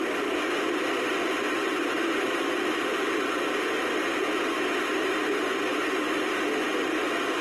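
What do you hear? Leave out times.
CB radio receiver hissing with steady static, no station coming through.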